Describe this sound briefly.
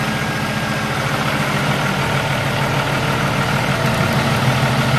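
Diesel engine of a 40-ton Altec crane truck running steadily while the crane works.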